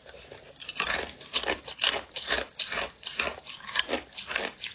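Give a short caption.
Teeth biting and crunching a block of hard clear ice.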